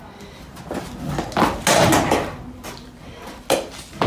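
Junior stunt scooter clattering hard onto concrete once about halfway through, with a short scrape of deck and wheels after it, then a smaller sharp clack near the end as the deck is whipped round.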